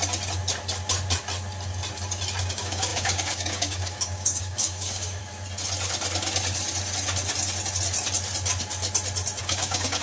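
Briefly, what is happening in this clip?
Electric mixer motor running steadily, beating egg whites stiff, while a wire whisk scrapes and beats a batter of egg yolks, sugar and milk in a stainless steel bowl.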